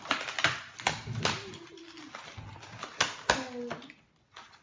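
A handful of sharp, irregular clicks and taps, most in the first second and a half and two more a little after three seconds in, with a couple of brief vocal sounds between them.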